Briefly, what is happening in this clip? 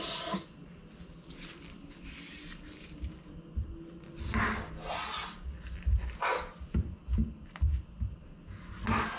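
A chef's knife cutting a zucchini on a bamboo cutting board: the blade knocks on the wood at irregular intervals, with soft rubbing of handling in between.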